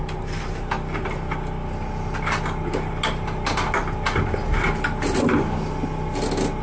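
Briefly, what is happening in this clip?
Small metallic clicks and scrapes of a screwdriver working a screw through a shower valve's chrome trim plate, with a few louder knocks scattered through.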